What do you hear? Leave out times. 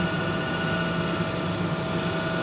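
Crankshaft grinding machine running with its grinding wheel spinning: a steady machine whine of several tones over a hiss, while the wheel is dressed with a diamond on the tailstock fed by hand.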